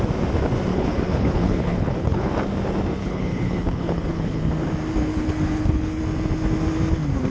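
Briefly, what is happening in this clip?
Yamaha MT-09's three-cylinder engine running under heavy wind noise at high speed. As the wind eases, its note rises and falls, with sudden jumps in pitch at the gear changes.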